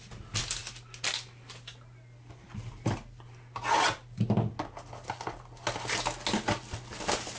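A cardboard trading-card box being handled and torn open by hand: a series of short tearing, rubbing and rustling sounds of cardboard and wrapper, busiest between about three and a half and seven seconds in.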